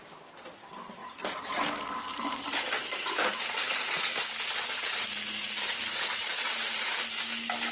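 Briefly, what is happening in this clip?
Two plant-based veggie burger patties frying in a nonstick pan, a steady sizzle with a few small clicks and pops.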